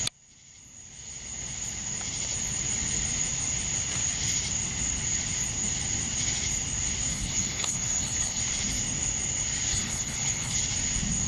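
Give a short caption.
Night insects chirping in a steady, high chorus.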